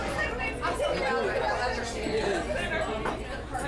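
Several people talking over one another at a shared table: indistinct restaurant chatter.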